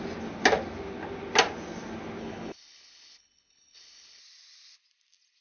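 Laser-cut birch plywood birdhouse pieces being handled: two light knocks about a second apart over a steady hiss. About halfway through the sound drops to a faint high hiss.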